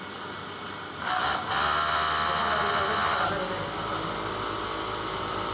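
Industrial sewing machine running in one burst of about two seconds, starting about a second in, with a whirring motor over a steady low hum.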